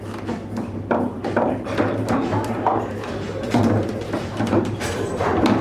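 Table football in play: the ball clacking sharply off the figures and the table walls, with knocks from the rods being slid and spun, at irregular moments.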